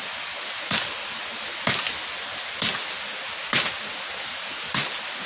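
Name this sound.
chopping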